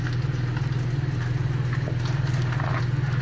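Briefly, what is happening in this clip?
Knife slicing through a crisp, sauce-glazed bacon-wrapped chicken breast on a wooden cutting board: faint crackling and scraping.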